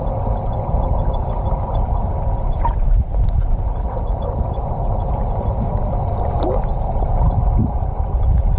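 Underwater sound picked up in a swimming pool: a steady, muffled low rumble of water, with a couple of faint bubbling gurgles.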